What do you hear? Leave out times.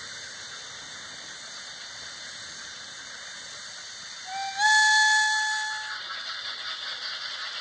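Sound-equipped HO scale REE Models SNCF Mikado steam locomotive running with its passenger train.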